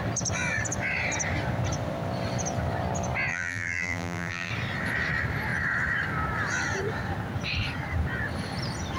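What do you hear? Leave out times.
Crows cawing faintly, many short calls at irregular intervals.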